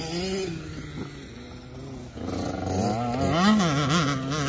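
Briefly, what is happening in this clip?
Dirt bike engine revving as it is ridden hard, its pitch climbing and dropping again and again with throttle and gear changes.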